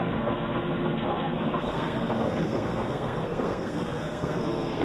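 Tap water running steadily from a faucet into a laundry sink, splashing over a dog as it is rinsed.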